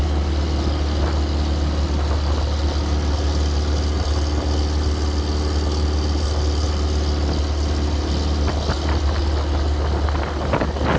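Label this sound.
boat engine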